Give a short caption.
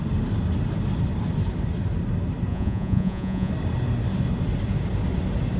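Freight train of loaded container wagons passing close by: a steady low rumble of wheels on rail.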